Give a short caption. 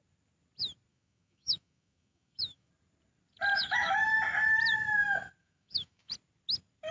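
Birds calling.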